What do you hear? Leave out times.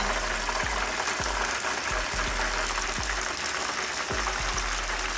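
Spring rolls deep-frying in hot oil in a frying pan.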